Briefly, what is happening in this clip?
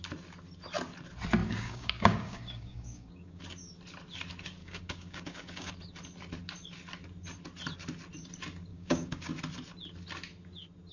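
Pizza dough being handled on a kitchen counter.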